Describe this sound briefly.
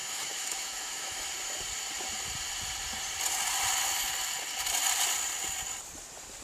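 A homemade sound-sculpture instrument, a long wire strung beside a copper pipe, being played to make a steady hissing drone with several held tones.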